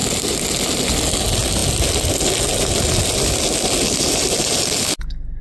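Steak and beans sizzling in a frying pan over a camp stove: a steady hiss that cuts off abruptly about five seconds in.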